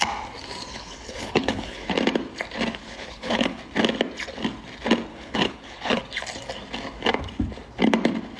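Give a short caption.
Hard clear ice bitten and chewed close to the microphone.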